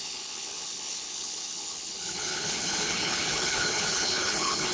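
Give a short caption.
Portable band sawmills cutting logs, in three takes.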